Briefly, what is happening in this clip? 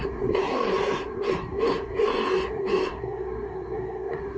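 Small electric gear motors of a Top Race RC toy forklift whining in short stop-start bursts as it is driven and worked.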